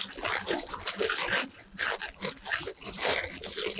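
A small wrapped gift package being opened by hand: the wrapping crinkles and tears in irregular crackles, the loudest about three seconds in.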